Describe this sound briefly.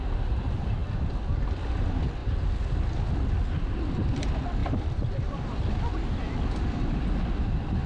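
Wind rumbling on the microphone of a bicycle riding along a park road.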